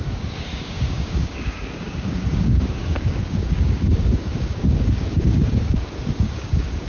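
Wind buffeting the microphone: an uneven low rumble in gusts, growing stronger from about two seconds in.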